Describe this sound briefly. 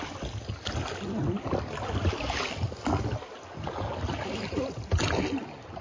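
Water splashing and lapping around a raft on a river.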